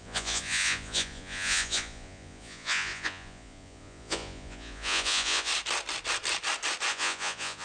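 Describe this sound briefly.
A small steel piece being scraped and filed by hand on a wooden workbench. A few separate scraping strokes.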